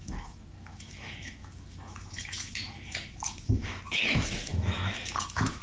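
Two dogs play-fighting: scattered short, irregular dog noises and scuffling, quiet at first and busier in the second half, with the loudest around the middle and near the end.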